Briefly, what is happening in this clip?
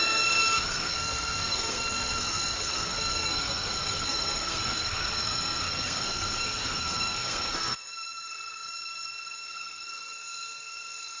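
Four counter-rotating propellers of an RC car held against a ceiling by their thrust, running at high speed as a loud, steady high-pitched whine with many overtones.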